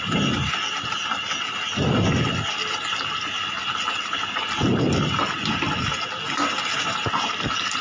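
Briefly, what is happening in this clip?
Wooden spatula stirring mango pieces and coarse coconut paste in a stainless steel pot, with irregular knocks and scrapes against the pot.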